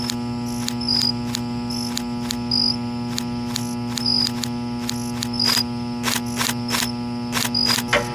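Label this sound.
typewriter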